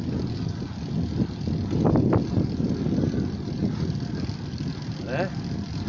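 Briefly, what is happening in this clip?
Steady low rumble of a moving vehicle carrying the camera up the road.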